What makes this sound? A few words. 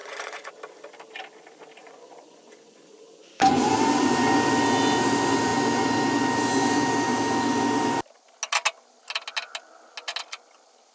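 table saw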